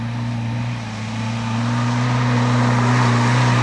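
A 4x4's engine running steadily under load, growing louder as it drives through a flooded muddy track. Water splashes up around the wheels in the second half.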